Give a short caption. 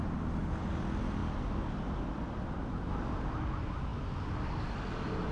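Steady rush of wind on the microphone of a bike-mounted action camera while cycling, with road traffic beneath it.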